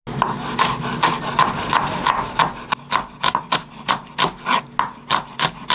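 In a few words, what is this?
kitchen knife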